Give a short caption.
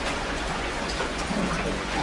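Steady rain falling on shallow water: a continuous hiss with many separate raindrop splashes on the surface.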